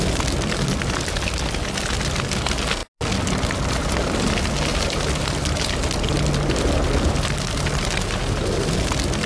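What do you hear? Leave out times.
Wood fire burning, with dense, continuous crackling over a steady low rumble.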